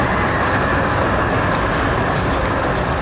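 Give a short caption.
Steady outdoor noise of distant city traffic.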